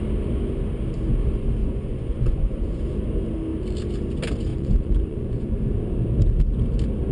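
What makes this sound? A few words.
car engine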